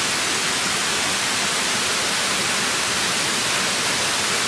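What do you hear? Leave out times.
Small woodland creek running, a steady, even rush of flowing water.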